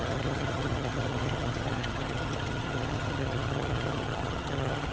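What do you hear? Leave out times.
Kawasaki VN1500 V-twin engine running at a steady cruising speed with no change in revs, under a constant rush of wind and road noise.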